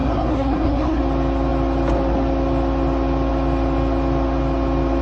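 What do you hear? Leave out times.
Peddinghaus Angle Master CNC angle line standing powered up without cutting: its hydraulic power unit gives a steady hum with several fixed tones over a low rumble.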